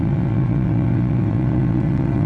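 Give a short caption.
Steady drone of a Boeing 767-300ER's turbofan engines and airflow, heard from inside the cabin in flight: a constant low hum with fainter steady whine tones above it and no change in level.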